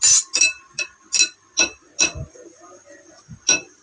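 Glass mixing bowl clinking as bangles on the mixing hand knock against it while gram flour is worked by hand: sharp ringing clinks, two or three a second for the first two and a half seconds, then one loud clink near the end.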